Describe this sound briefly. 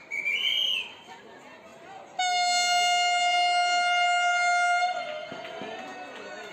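Horn of an approaching Vande Bharat Express train.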